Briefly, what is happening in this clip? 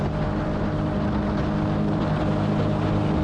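Mini jet boat's engine running steadily at cruising speed, with water rushing past the hull close by.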